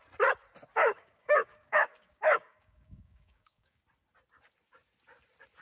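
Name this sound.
dog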